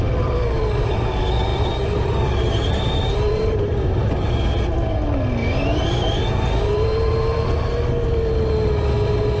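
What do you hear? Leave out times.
Whine of a 1/10-scale Tamiya TT-01E RC touring car's 17.5-turn Orion sensored brushless motor and gear drivetrain, heard from a camera inside the body.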